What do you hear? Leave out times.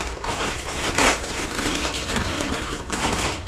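Plastic bag crinkling and rustling as it is handled and opened to unwrap a new strut mount.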